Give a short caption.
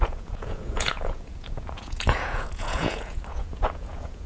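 Close-miked chewing and wet mouth sounds of a person eating chicken biryani with her hand, with many small irregular clicks and smacks throughout.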